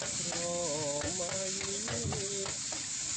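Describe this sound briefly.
Noodles and bean sprouts sizzling in hot oil on a large metal wok while a metal spatula scrapes and taps the pan as they are stir-fried.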